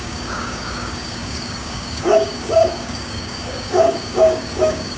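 Night insects chirring steadily in a high, even trill. Over it, an animal gives short hoot-like notes, two about two seconds in and three more about four seconds in.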